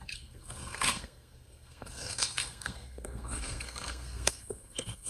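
Chimpanzee biting into a mini watermelon and chewing it: crunching and tearing of the rind, with a few sharp snaps.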